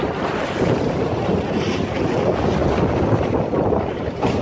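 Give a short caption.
Strong wind buffeting the microphone over choppy water rushing and splashing along a Starwind 19 sailboat's hull under sail in high wind.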